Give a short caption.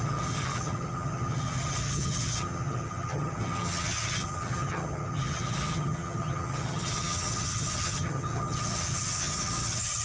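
Steady, loud low mechanical hum with a constant thin whine above it, and hiss that comes and goes.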